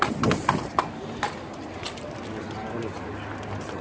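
Outdoor ambience with indistinct nearby voices and a few sharp clicks in the first second and a half, then a steady outdoor hiss.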